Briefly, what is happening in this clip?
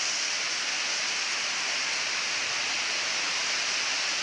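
Very heavy tropical rain falling in a steady, loud hiss.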